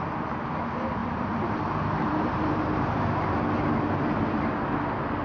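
Distant Airbus A350-900 jet engines, Rolls-Royce Trent XWB turbofans, heard as a steady rumble and hiss while the airliner rolls along the runway.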